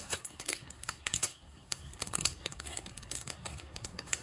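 Clear plastic sleeve crinkling as it is handled and opened by gloved hands to slide out a polymer banknote. A quick run of sharp crackles comes in the first second and a half, then a few scattered ones.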